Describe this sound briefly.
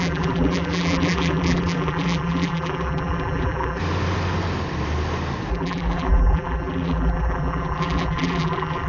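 Heavy diesel earthmoving machines, a bulldozer and excavators, running steadily under load with small changes in engine speed.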